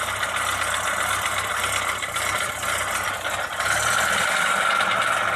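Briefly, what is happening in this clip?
Opel Astra F's 1.4 C14SE petrol engine idling with a loud rushing noise, rattling and knocks. The noise comes from a damaged coolant (water) pump, which was later replaced.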